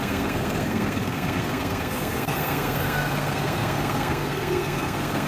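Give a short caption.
Truck engines idling in stalled traffic: a steady low hum that shifts at each cut.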